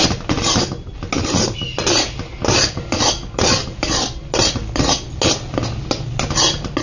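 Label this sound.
spoon scraping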